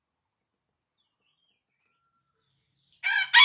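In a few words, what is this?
junglefowl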